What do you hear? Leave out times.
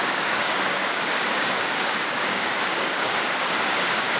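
A fast creek rushing and splashing over rocks.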